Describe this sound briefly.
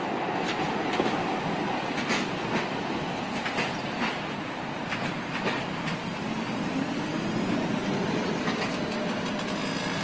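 Electric tram pulling away and running off along the track, its wheels clicking sharply over rail joints and points several times.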